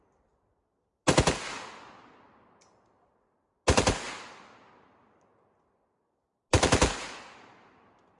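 AK-74 rifle in 5.45x39mm fired on full auto in three short bursts of about four rounds each, roughly three seconds apart. Each burst is followed by a long echo that fades over about two seconds.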